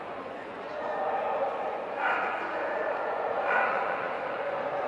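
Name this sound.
dog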